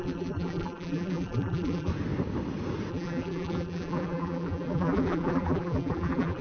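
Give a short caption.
Double-stack intermodal train's well cars rolling past on curved track: a steady rumble and clatter of steel wheels on rail.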